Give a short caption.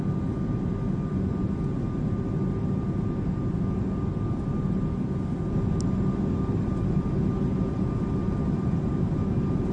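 Steady cabin noise of a jet airliner in flight, heard from a window seat by the wing: an even, deep rumble of engines and rushing air with a faint steady hum on top.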